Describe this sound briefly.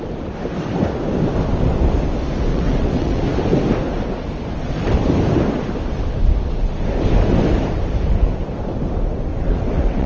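Surf washing onto a sandy shore in slow, repeating swells, with wind buffeting the microphone.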